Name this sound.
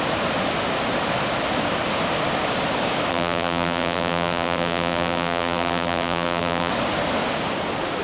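waterfall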